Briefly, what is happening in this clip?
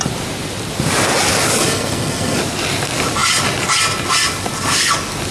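A gilded metal paten scraped across a linen altar corporal in about six short strokes, each with a faint metallic ring: the priest gathering fragments of the Host from the cloth onto the paten. A soft rustle of cloth comes before the strokes.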